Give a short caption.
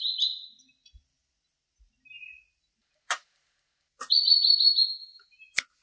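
Small songbird singing.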